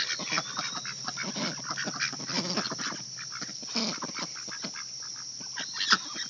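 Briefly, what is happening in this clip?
Pet Pekin, Cayuga and Welsh Harlequin ducks feeding.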